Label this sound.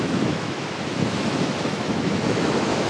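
ocean waves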